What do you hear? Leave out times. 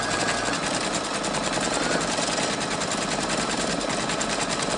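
Brother Innovis 2800D embroidery machine stitching a design at speed: a fast, steady needle chatter.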